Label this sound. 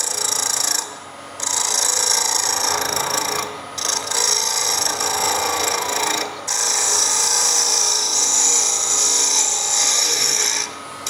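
wood lathe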